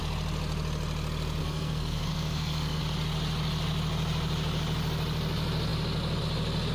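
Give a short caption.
John Deere 5050D tractor's three-cylinder diesel engine running steadily under load while driving a rotavator through wet mud.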